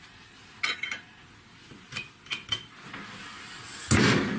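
Light metallic clinks of an Allen key on the bolts of a homemade angle-grinder cut-off stand, then the stand's pivoting grinder arm is swung down against its gas strut with a rising rush of noise and a loud metal clunk about four seconds in. The grinder is not running.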